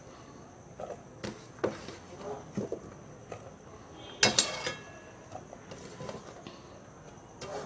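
Chopped vegetables being tipped into a pressure cooker of dal and water: scattered soft knocks and a few metal clinks, the loudest clink about four seconds in.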